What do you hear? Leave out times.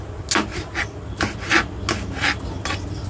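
Knife slicing a capsicum (bell pepper) into thin strips on a cutting board.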